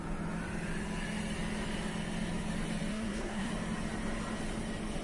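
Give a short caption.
Cabin noise inside a moving intercity bus: a steady engine drone with road and tyre noise.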